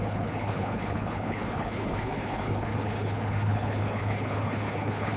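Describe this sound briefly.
150 kg industrial drum washing machine running.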